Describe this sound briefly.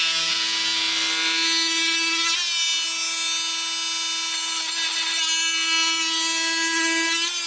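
Flex cordless oscillating multi-tool running at speed with its blade cutting into a wooden log: a loud, steady high buzz with many overtones, faltering briefly a few times before picking up again.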